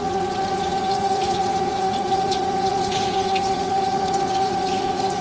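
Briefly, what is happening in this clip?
DoAll horizontal band saw running, a steady hum of several held tones over a crackling hiss.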